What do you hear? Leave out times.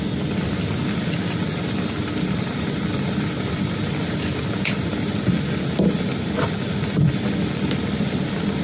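Pan of ramen broth boiling steadily on a gas stove, a low even rush throughout.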